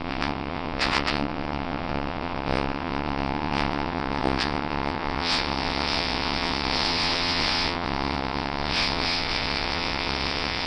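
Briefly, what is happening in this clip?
Drilling rig machinery running steadily while a drill-pipe connection is made.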